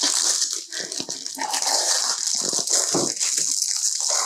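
Protective plastic film being peeled off a Cricut Explore 3 cutting machine's plastic body, crinkling and crackling in the hands.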